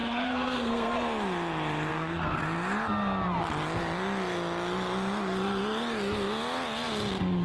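Jeep Cherokee tough truck's engine running hard as it races a dirt course: it revs up sharply at the start, then its pitch keeps rising and falling with the throttle.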